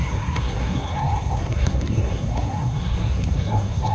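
A group of cats eating rice from a metal tray: steady wet chewing and smacking with many small clicks.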